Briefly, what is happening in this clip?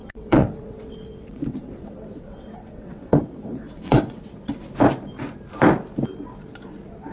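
Broad-bladed kitchen knife chopping down onto a wooden cutting board.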